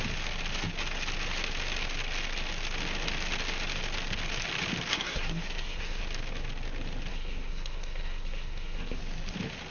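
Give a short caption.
Heavy rain pelting a car's windshield and roof, heard from inside the car: a dense steady patter with many small thumps.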